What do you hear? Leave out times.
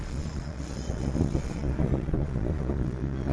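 KiwiRail container freight train's wagons rolling past.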